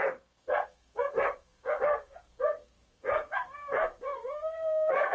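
Coyote barking in a string of short, sharp barks, about two a second, then breaking into a wavering howl that rises and is held near the end.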